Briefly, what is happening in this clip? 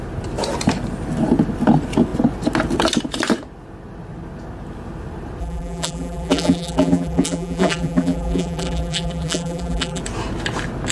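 Hard plastic back cover of a Jumper T18 Pro RC transmitter being handled and fitted back on: irregular clicks, taps and light rattles of plastic parts.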